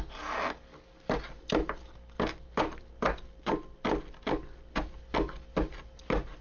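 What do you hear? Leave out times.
Spoon scraping and chipping into thick freezer frost.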